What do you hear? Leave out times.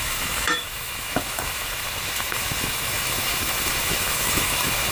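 Meat frying in a wok, sizzling steadily while a metal spatula stirs and scrapes it, with sharp clinks of the spatula against the pan.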